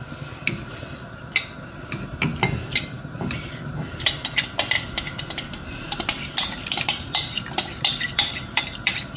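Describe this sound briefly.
A spoon stirring soup in a pot, clinking and tapping against the pot's sides.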